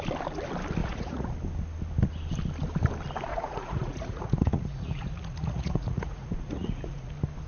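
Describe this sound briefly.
Kayak paddle strokes: the blades dip and splash through the water, with irregular sharp knocks of the paddle against the kayak.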